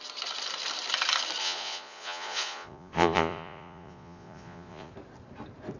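Hand ratchet wrench clicking rapidly as the transmission mount's lower nut is spun off. A sharp metal clank comes about two and a half seconds in, followed by lighter clinks of tool handling.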